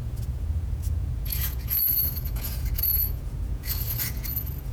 Sound effects > Objects / House appliances
rolling thin nails individually on cold floor
Rolling thin nails individually on a cold floor. Recorded with Zoom H2.
cold, floor, nail, rolling, thin